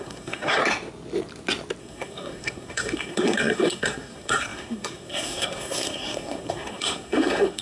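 Metal forks clinking and tapping irregularly against ceramic plates and bowls at a meal, with some chewing.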